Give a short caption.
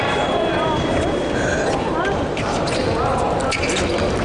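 Fencers' shoes squeaking in short high glides and feet striking the piste during footwork and an attack.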